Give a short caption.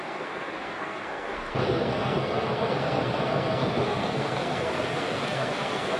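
River water rushing, a steady noise without any tone.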